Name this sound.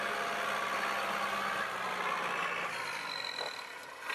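tractor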